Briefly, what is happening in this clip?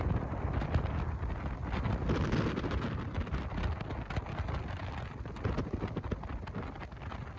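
Wind buffeting the microphone on a moving motorboat.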